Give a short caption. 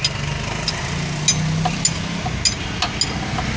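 A steady low engine-like hum runs in the background, with about ten short light clicks and taps scattered through it as metal gear parts are handled inside an open tractor transmission housing.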